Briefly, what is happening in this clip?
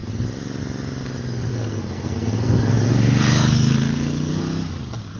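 A motorcycle engine passing by on the road.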